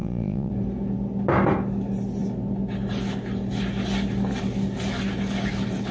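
A single sharp knock of kitchenware about one and a half seconds in, then a silicone spatula stirring thick buffalo sauce in a wok, a soft scraping and swishing, over a steady low hum.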